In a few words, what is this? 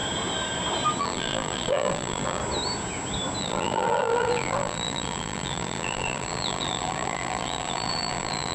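dog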